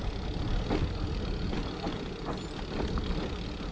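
Mountain bike descending a dirt trail at speed: a steady low rumble of tyres rolling over the dirt, mixed with wind on the microphone. Scattered knocks and rattles come from the bike as it runs over bumps.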